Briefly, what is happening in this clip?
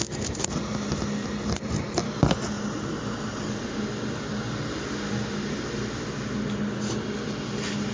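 Steady low mechanical hum.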